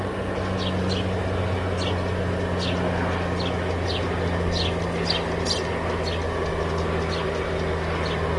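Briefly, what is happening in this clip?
G-scale garden railway model trains running.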